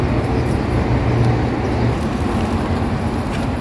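A steady low mechanical rumble and hum, like a vehicle or machine running nearby, with a deeper hum that drops away about halfway through.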